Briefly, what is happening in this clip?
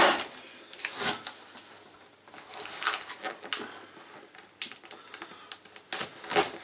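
A cardboard shipping box being opened by hand: the packing tape is cut and the flaps pulled back, with irregular scraping, rustling and clicking of the cardboard.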